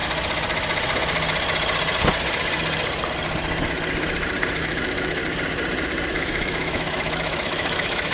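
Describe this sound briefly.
2014 Ford F-150's 3.5-litre EcoBoost twin-turbo V6 idling steadily, heard up close with the hood open.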